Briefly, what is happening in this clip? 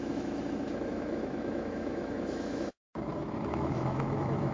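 Diesel engine of a Mercedes-Benz Citaro city bus idling steadily at a stop.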